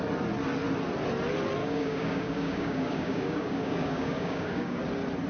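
A pack of 360 sprint cars racing, several V8 engines running hard at once, their pitches wavering up and down as the cars go through the turn and down the straight.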